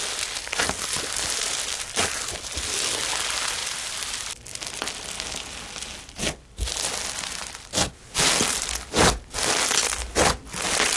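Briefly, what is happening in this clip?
Fingers squishing and kneading a crispy, snow-textured slime, making continuous fine crackling and crunching.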